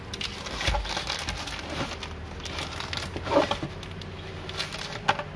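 Plastic blister pack and cardboard backing card of a boxed die-cast toy car crinkling and clicking as it is handled in the fingers. The rustles come in short, scattered bursts, with a louder one about three and a half seconds in.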